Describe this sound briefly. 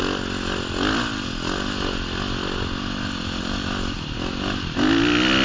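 Honda CRF450 dirt bike's single-cylinder four-stroke engine being ridden hard on sand, its pitch rising and falling again and again as the throttle is worked and gears change, with steady wind noise underneath.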